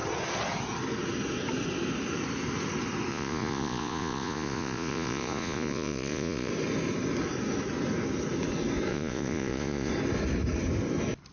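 Handheld gas torch running with a steady hiss as its flame is held to campfire kindling to light it. The sound swells slightly near the end, then cuts off suddenly.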